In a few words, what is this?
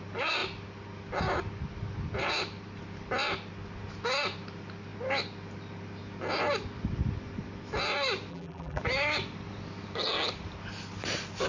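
parrot chick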